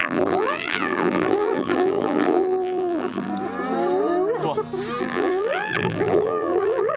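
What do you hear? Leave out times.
Hyenas and a lion calling during a fight: many overlapping cries that rise and fall in pitch.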